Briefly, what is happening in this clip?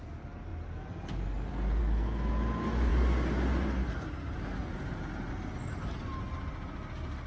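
Natural-gas-powered automated side-loader garbage truck.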